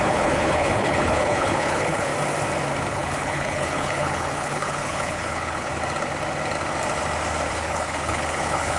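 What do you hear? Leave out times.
A two-stroke chainsaw cutting into a standing tree trunk.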